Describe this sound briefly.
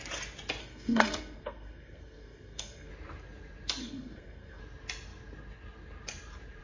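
Crisp raw cucumber being bitten and chewed close to the microphone.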